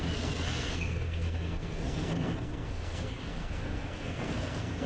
Guanajuato, México - plazoleta guanajuato cerca a represa.
Guanajuato, Mexico, 13 October 2010